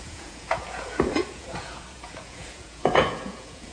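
Spatula stirring and scraping food in a frying pan, with a few short scrapes and knocks over a faint steady hiss.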